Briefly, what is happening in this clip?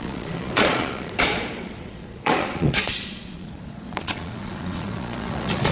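Boards of a wooden fruit crate being knocked and pried apart.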